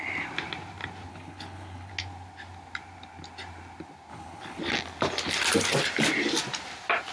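Handling noise: a flurry of knocks and rustles from a book being moved and set down, starting about four and a half seconds in and lasting about two seconds, over a faint steady hum.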